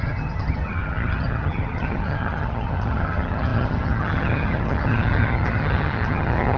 Kronshagen, Deutschland - Sunday late afternoon
Spring, Sunday, late afternoon in an urban residential district. Birds, traffic, a plane, some people and children. Binaural recording, Soundman OKM II Klassik microphone with A3-XLR adapter and windshield, Zoom F4 recorder.